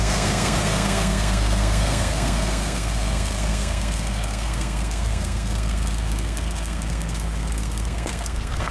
Chigorodó, Chigorodó, Antioquia, Colombia - Se vino la lluvia
Getting caught by the rain while walking from the school to the hotel. The rain came in, remained and kept going.
Zoom H2n
Stereo Headset Primo 172
6 December 2014, 10:27